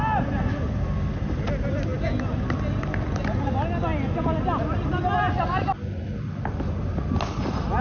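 Shouting and chatter of cricket players and spectators at an outdoor ground, with a few sharp knocks and one louder sharp crack near the end.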